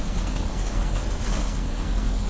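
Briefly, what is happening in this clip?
Inside the cab of a 1982 Chevy Blue Bird school bus at steady cruising speed: a loud, unbroken low drone of engine and road noise, with many small rattles and clicks on top.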